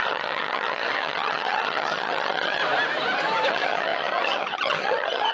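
Sitcom studio audience laughing, a long sustained laugh from many people that eases a little near the end.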